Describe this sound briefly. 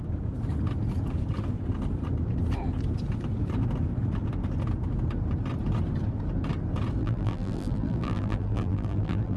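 Steady low road and engine rumble inside a moving car's cabin.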